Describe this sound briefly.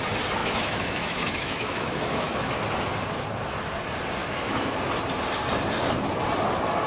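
Pan Am Railways freight train's double-stack well cars rolling past close by, the wheels clattering and clicking steadily over the rails.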